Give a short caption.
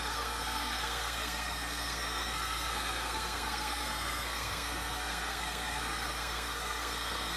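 Handheld electric heat gun running steadily, blowing hot air over wet epoxy resin to pop surface bubbles and thin the pour.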